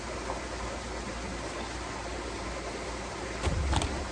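Steady rushing of a backyard pool's rock waterfall, with a couple of short knocks near the end.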